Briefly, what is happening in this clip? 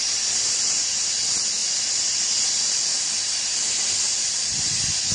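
Single Fairlie narrow-gauge steam locomotive blowing steam from its open cylinder drain cocks, a loud steady hiss, as it tries to start a loaded slate train.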